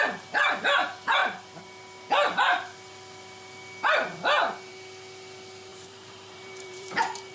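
A cockapoo puppy barks at a vacuum cleaner: a quick run of four barks, then two pairs, then one more bark near the end. A faint steady hum runs underneath.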